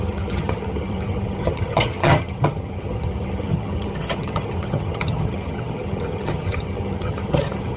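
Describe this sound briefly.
Irregular metallic clicks, knocks and scrapes of a hand tool working the copper windings out of a dishwasher motor's stator held in a bench vise, a few louder knocks among them. A steady low hum runs underneath.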